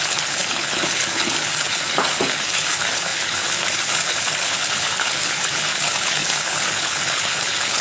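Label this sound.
frying food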